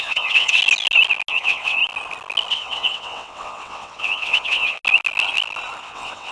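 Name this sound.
chirping calls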